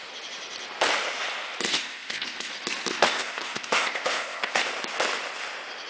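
Aerial fireworks bursting overhead in a quick run of sharp bangs, about a dozen in all, each fading out briefly before the next.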